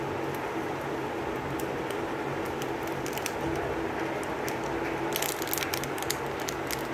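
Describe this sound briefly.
Clear cellophane wrappers on lollipops crinkling in scattered bursts as they are handled, over a steady background hum.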